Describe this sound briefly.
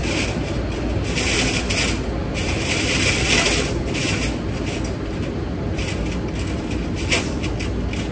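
Light, scattered clinks of stainless steel surgical instruments being handled, with some rustling, over a steady low room hum.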